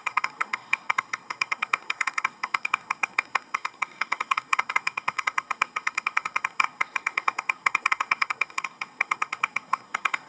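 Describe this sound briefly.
Rapid two-thumb typing on an HTC One touchscreen keyboard running stock Android 4.3.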